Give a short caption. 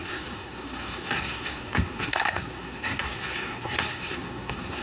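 Hands squeezing and kneading water-soaked low-carb bread in a plastic bowl, working it toward a paste: irregular wet squishes and short clicks against the bowl, over a faint steady hum.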